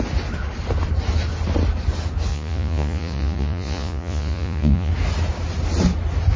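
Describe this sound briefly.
Bare hands packing powdery snow into a small snowball: faint, irregular crunching and rubbing of the snow under the fingers, over a low steady rumble.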